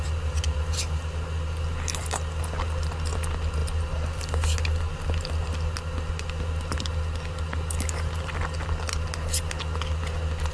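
Close-miked eating sounds: a fork cutting into soft mousse cake and clicking against a small plate, with soft mouth and chewing sounds. A steady low hum lies underneath.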